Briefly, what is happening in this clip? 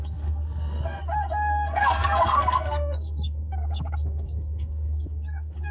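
Newly hatched chicken chicks peeping in short falling chirps, with a broody hen calling in three louder bursts, over a steady low hum.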